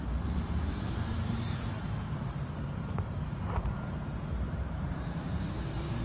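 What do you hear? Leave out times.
Steady low rumble of a motor vehicle.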